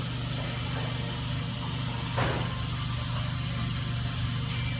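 Steady low machine hum, with one brief short noise about two and a half seconds in.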